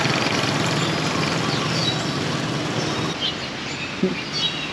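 Steady vehicle engine drone with street noise. It cuts off about three seconds in, giving way to quieter outdoor sound with birds chirping and a single short thump.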